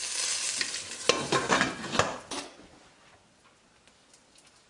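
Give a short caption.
A live charcoal ember in a foil cup in the curry pot sizzles as fat is spooned onto it.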